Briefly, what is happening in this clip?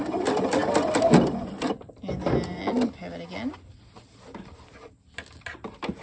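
Electric sewing machine stitching a straight seam.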